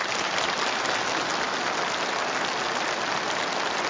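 Large crowd applauding: dense, steady clapping that breaks out suddenly and holds at an even level.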